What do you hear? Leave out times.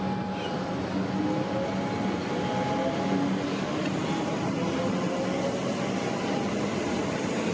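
Electric suburban train running alongside the platform at close range.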